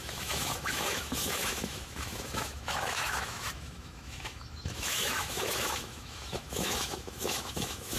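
Nylon fabric rustling and swishing as a sleeping pad is pushed into a mesh tent and spread out on its floor, in several irregular strokes. Near the end the rustling stops, leaving a faint steady hum.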